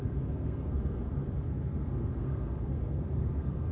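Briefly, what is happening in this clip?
Jet airliner rumbling on the runway just after landing, with a slowly rising engine tone.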